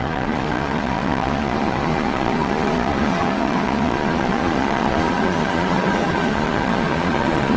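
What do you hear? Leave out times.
A Tangara double-deck electric train pulling out of an underground platform.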